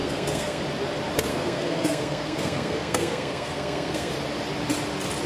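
Steady murmur of a crowded room with short, sharp clicks at uneven intervals, about eight of them: chess pieces set down on boards and chess clock buttons pressed during play.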